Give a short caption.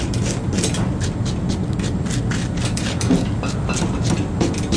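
A rag rubbing and wiping over bicycle parts, with a dense, irregular run of short clicks and scrapes.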